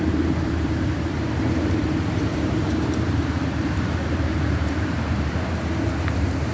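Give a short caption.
A small stream running, an even hiss over a low rumble.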